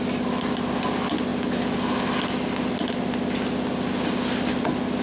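A few scattered light clicks and taps of fingers fitting a bobbin onto a sewing machine's bobbin winder and handling its thread, over a steady low hum.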